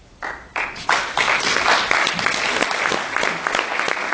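Audience applauding, starting about half a second in and filling out within another half second, with a few sharp single claps standing out above the rest.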